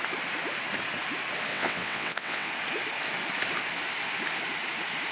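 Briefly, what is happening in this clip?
Steady rush and splashing of water in a tilapia tank where the fish are crowded in a net.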